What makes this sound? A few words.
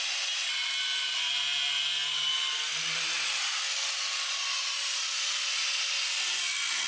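angle grinder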